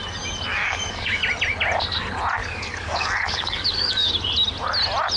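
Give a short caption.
Edible frogs (Teichfrösche) croaking loudly, several calling over one another in a chorus of short, repeated calls.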